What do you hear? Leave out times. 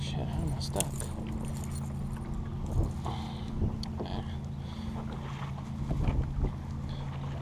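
Boat motor running steadily with a low, even hum, with a few light clicks and rattles as the hooks and wires of an Alabama rig are worked free of a fish in the landing net.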